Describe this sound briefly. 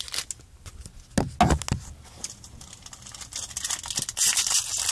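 Foil wrapper of a Yu-Gi-Oh booster pack being torn open and crinkled by hand.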